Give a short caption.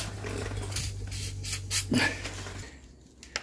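Aerosol spray lube being sprayed onto a tie rod end nut.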